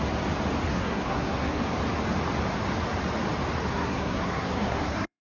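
Shallow rocky stream rushing over small rapids: a steady rush of water that cuts off suddenly near the end.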